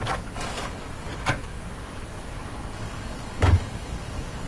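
Espresso machine being pushed into a kitchen cupboard: a few light knocks and scrapes, then one heavier thump about three and a half seconds in as the cupboard door shuts.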